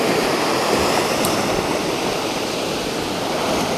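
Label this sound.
waves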